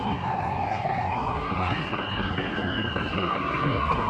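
Emergency vehicle siren in a slow wail. Its pitch falls, turns upward about a second in, and falls again over the last second and a half, over a low steady rumble.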